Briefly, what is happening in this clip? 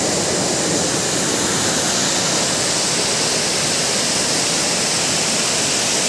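Waterfall.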